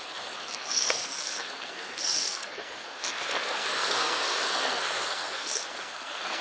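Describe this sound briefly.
Small sea waves washing and breaking over shoreline rocks.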